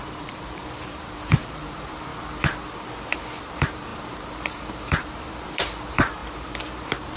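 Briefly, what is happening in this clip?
Sharp plastic clicks of a diamond painting multi-placer pen tapping round resin drills, picking them up from the tray and pressing them onto the canvas.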